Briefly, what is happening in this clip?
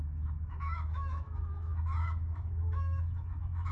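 Backyard hens clucking continuously: many short, repeated calls overlapping one another, over a steady low rumble.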